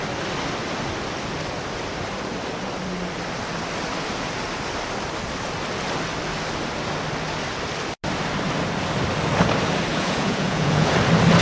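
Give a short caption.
Waves and churning surf with wind on the microphone, under the low drone of outboard-powered center-console boats running through rough water.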